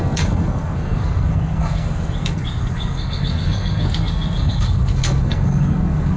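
A bird calls, with a rapid trill of evenly repeated high notes, about eight a second, in the middle and a few single chirps around it, over a steady low rumble. A few sharp clicks sound as parts are handled at the car's front end.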